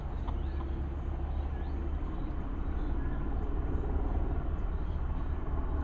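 Steady low outdoor rumble, getting slightly louder about two and a half seconds in, with a few faint high chirps over it.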